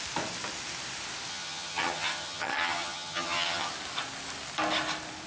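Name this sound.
griddle scraper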